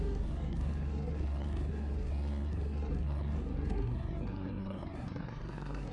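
Steady low drone of aircraft engines, with a dense pitched hum; it eases a little in level and pitch about four and a half seconds in.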